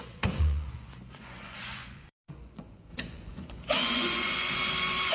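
Power drill/driver running steadily for about a second and a half near the end, a steady whine as it drives a fastener on a car's firewall. Earlier there is a single sharp click with a dull thump, from cutters snipping through the wiring loom.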